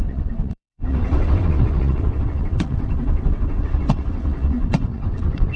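Fishing boat's engine running steadily, with three sharp clicks from about halfway through. The sound cuts out completely for a moment about a second in.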